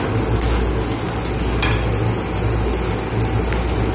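Egg-brushed paratha sizzling steadily in oil in a frying pan over a gas flame that has just been turned up. A sharp knock sounds at the very start.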